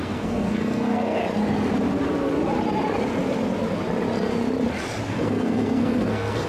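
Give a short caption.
Motorboat engine running with a steady low hum, under indistinct voices.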